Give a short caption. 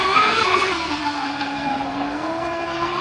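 Electric RC speedboat on a 6S battery running flat out, a high motor whine that rises and falls in pitch as the boat speeds up, turns and passes.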